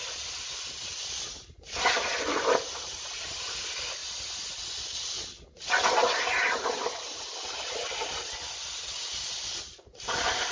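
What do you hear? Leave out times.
CNC plasma cutter torch cutting steel sheet: a loud, steady hiss of the arc and air jet.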